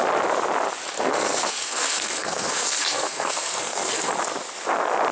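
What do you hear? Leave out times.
Seawater splashing and sloshing around the microphone as it dips under the surface and comes back up, in uneven rushing surges.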